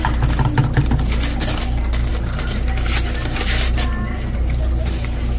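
Metal spoon stirring instant grits and water in a plastic bowl, with quick clicks and scraping, while a paper grits packet crinkles. A steady low hum runs underneath.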